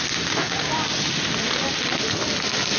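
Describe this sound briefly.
Raw rice grains stirred and turned over in a pot with onion and oil, heard as a string of short rustling strokes.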